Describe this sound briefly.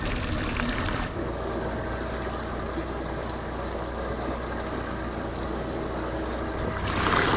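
Small tiller outboard motor running as the boat moves.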